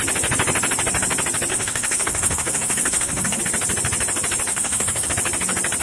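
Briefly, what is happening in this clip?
Homemade 50-ton hydraulic press running steadily under load, with an even mechanical noise, as it forces a rust-seized packer wheel down its shaft.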